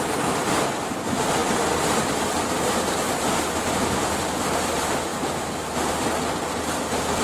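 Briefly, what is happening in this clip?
Heavy rain pelting a van's roof and windscreen, heard from inside the cabin as a loud, steady rushing noise.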